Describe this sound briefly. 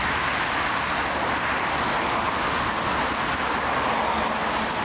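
Freight train of open wagons rolling past behind a ChME3 diesel shunting locomotive, a steady rushing drone of wheels and engine.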